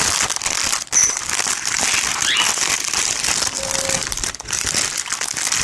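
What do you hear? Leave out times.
Clear plastic packaging of a diamond-painting kit crinkling and crackling as it is handled and unwrapped by hand.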